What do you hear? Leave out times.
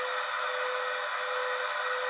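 Vacuum cleaner motor running steadily: a constant whine over a hiss, with no low rumble and no change in pitch or level.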